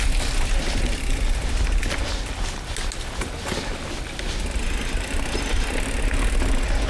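Mountain bike riding over a dirt singletrack, heard from a handlebar-mounted camera: tyre and trail noise over a steady low rumble, with the bike's clicks and rattles over bumps, two sharp ones about two and a half seconds in.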